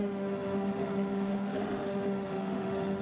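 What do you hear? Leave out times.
Claas Jaguar 940 forage harvester running steadily under load while chopping maize: an engine drone with a bright rushing hiss of crop through the machine.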